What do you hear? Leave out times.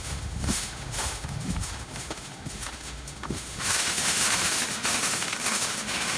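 Footsteps of worn leather boat shoes on pavement: a long run of irregular sharp taps over a steady low rumble.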